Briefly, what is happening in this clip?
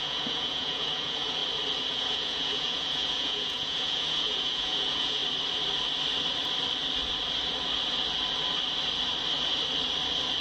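Tank cars of a freight train rolling past, their wheels on the rails making a steady hiss with no breaks or clanks. It is picked up through a live trackside camera's thin-sounding microphone.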